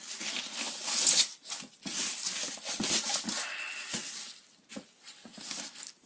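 Thin plastic protective bag rustling and crinkling in irregular bursts as a monitor is slid out of it, loudest about half a second in.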